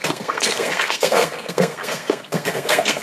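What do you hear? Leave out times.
Close-miked eating.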